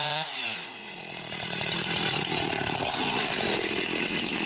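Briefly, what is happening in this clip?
Large long-bar chainsaw cutting into the base of a huge tree trunk during felling. For long stretches the engine holds a steady full-throttle pitch in the cut.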